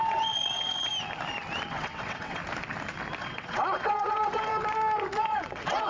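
Crowd applauding, with a shrill whistle about half a second in. About four seconds in, many voices start shouting a slogan in unison, over and over.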